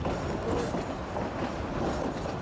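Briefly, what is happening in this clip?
Narrow-gauge passenger train running along the track, heard from aboard: a steady, loud rumble and clatter of wheels on the rails.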